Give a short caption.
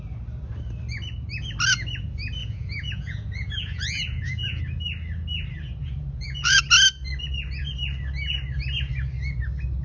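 A flock of parrots chattering continuously.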